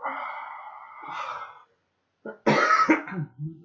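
A man's long, breathy wheeze of laughter, then a short, loud cough-like burst about two and a half seconds in.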